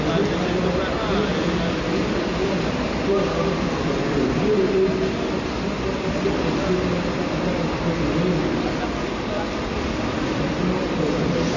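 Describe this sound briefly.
Diesel engine of a double-decker coach running steadily as the bus manoeuvres, with voices in the background.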